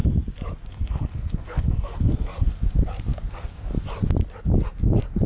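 A camera harness on a dog's back jolting with each stride as the dog trots and runs on grass: rhythmic thumps, a couple a second, with the dog's panting close to the microphone.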